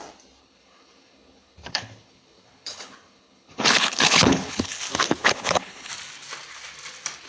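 Phone-microphone handling noise: rustling and bumps as the phone is moved about, with a brief knock about one and a half seconds in and a dense run of rubbing and knocks from about three and a half to five and a half seconds in.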